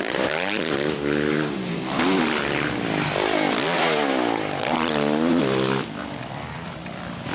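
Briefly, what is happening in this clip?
Motocross bike engines revving hard and backing off again and again, the pitch rising and falling with each burst of throttle as the bikes pass.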